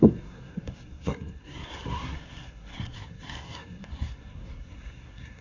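Plastic HDPE mold holding a cast epoxy blank knocking and scraping against wooden beams as it is worked loose: one sharp knock about a third of half a second in, a few lighter knocks, and rubbing scrapes between them.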